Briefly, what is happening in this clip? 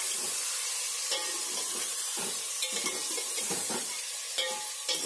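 Chicken pieces sizzling as they fry in hot oil in an aluminium pot, being browned, while a steel ladle stirs them and scrapes and clinks against the pot.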